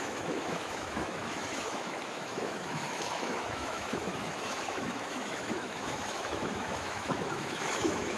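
Floodwater flowing across a submerged paved road and spilling off its edge: a steady rush of moving water.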